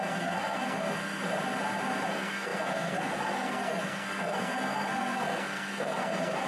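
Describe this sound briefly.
Desktop CNC router milling a thin metal plate: the spindle runs with a steady high whine over a low hum.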